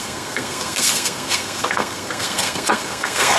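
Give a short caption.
Gloved hands working a rubber timing belt onto the cam sprockets and pulleys of a stopped engine: scattered small clicks, rustles and light knocks, coming irregularly.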